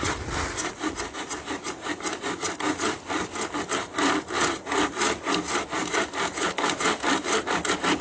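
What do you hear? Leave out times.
Pocket chainsaw, a flexible toothed chain pulled by two paracord handles, sawing back and forth across a log in a fast, even rhythm of cutting strokes that grow a little louder. The chain has so far cut only a shallow groove.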